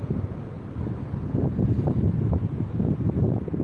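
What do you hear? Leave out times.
Wind buffeting the microphone outdoors.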